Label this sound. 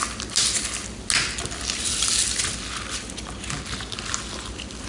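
slime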